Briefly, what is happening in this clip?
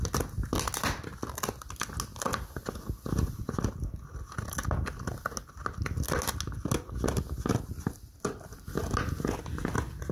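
A Border Collie chewing a crunchy pig ear.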